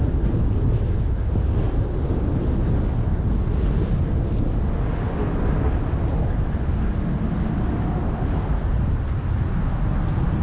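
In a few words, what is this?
wind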